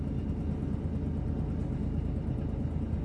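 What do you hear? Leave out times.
Bus engine and road noise heard from inside the passenger cabin.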